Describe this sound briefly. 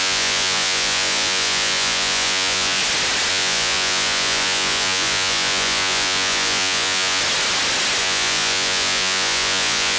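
Loud, steady hiss of static, an even white-noise rush with no tones or changes in it.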